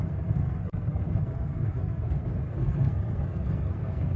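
Small fishing boat's outboard motor running at low speed: a steady low rumble with water noise.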